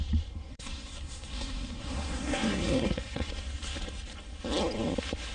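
A zipper being pulled in two spells, with fabric rustling around it.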